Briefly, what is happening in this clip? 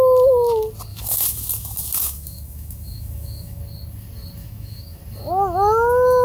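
People howling in imitation of wolves.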